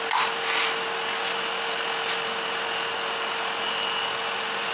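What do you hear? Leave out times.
Steady electrical hum with a faint high whine, broken by a few light knocks and a short scrape of a plastic bowl being handled on a stone countertop.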